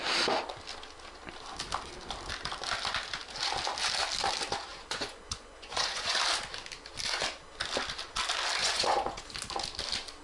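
Foil-wrapped trading-card packs crinkling and rustling as they are handled and lifted out of their cardboard box, in irregular bursts, with a light knock about half a second in.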